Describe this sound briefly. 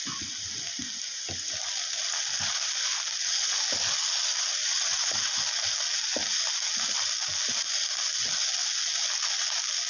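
Chopped onion, garlic and bird's eye chillies sizzling in hot oil in a nonstick wok, with now and then a scrape or knock of a wooden spatula stirring them.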